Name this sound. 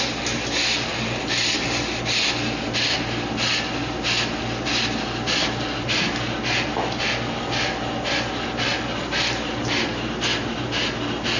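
dog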